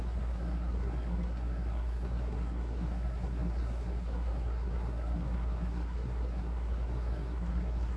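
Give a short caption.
A steady low machine hum that holds level and does not change.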